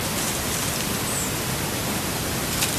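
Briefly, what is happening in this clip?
Outdoor ambience from trail-camera footage: a steady hiss with small birds chirping now and then.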